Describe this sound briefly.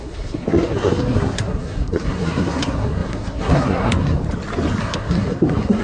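Kayak paddle strokes: the blades dip and pull through the water, with uneven splashing and a few sharp drips and knocks. Wind rumbles on the microphone.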